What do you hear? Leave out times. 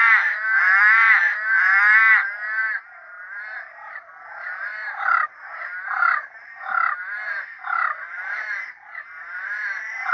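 A loud chorus of many frogs calling over one another.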